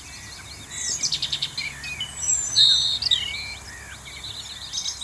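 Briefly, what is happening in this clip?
Several songbirds singing and chirping, with quick overlapping high calls and trills throughout.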